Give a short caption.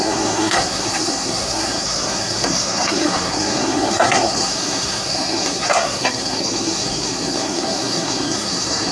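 JCB 3DX backhoe loader's diesel engine running steadily while its backhoe hydraulics dig and swing soil, with a few sharp clanks from the bucket and arm.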